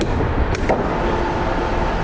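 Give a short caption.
Two-post vehicle lift running to lower a car.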